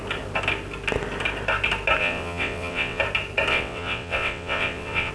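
A metal teaspoon stirring coffee in a small stainless-steel cezve (Turkish coffee pot), clicking lightly against the pot's inside wall at about three uneven taps a second.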